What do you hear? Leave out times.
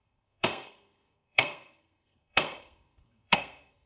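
Pneumatic impact wrench run on a forklift wheel's lug nuts in several short, loud bursts.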